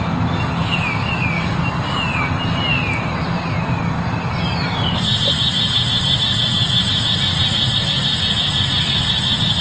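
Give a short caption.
Outdoor ambience.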